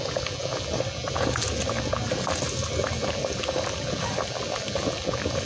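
A pot of fish-head broth at a simmering boil, bubbling with many small irregular pops.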